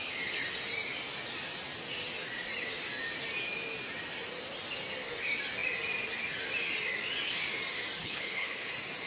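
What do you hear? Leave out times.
Forest ambience of many small birds chirping and whistling, overlapping and continuous.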